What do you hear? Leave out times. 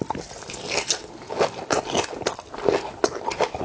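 A person eating close to the microphone, chewing and crunching fresh napa-cabbage kimchi and boiled pork, with many quick wet mouth clicks.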